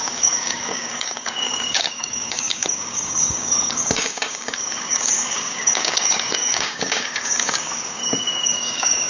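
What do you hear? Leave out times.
Metal links of a Leatherman Tread stainless-steel bracelet multi-tool clicking and clinking irregularly as they are handled.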